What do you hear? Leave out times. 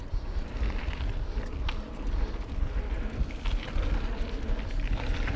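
Wind buffeting the camera microphone during a mountain bike ride, over steady tyre noise on the dirt trail and scattered short clicks and rattles from the bike (a Canyon Spectral AL 7.0).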